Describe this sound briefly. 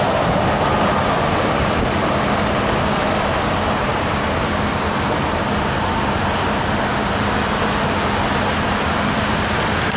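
Steady road traffic noise.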